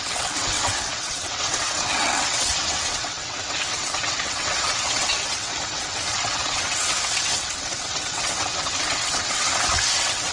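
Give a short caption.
Chicken korma masala with yogurt and onions bubbling and sizzling in a pot as it is fried down until the oil separates. A wooden spoon stirs it, with a few short knocks against the pot.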